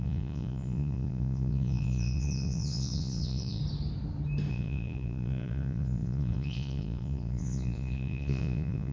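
Birds singing in the woods: a quick descending series of chirps about one and a half seconds in and several long, even whistled notes. A steady low hum runs underneath throughout.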